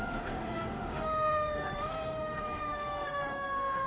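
Emergency vehicle siren heard from inside a car, a steady wail slowly falling in pitch with a small jump about halfway through, over low road noise.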